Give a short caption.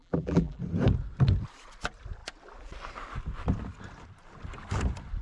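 Irregular knocks and thuds of a plastic pedal kayak, a Hobie Outback, and its gear being handled, some heavy and some sharp, with a wash of background noise between them.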